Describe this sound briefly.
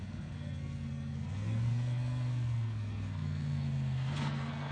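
Classic Ford Mustang fastback's engine revving up and down at low speed as it is driven up ramps into an enclosed car trailer.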